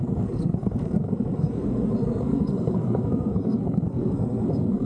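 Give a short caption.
Steady wind rushing over an action camera's microphone on a moving bicycle: a constant low rumble with no breaks.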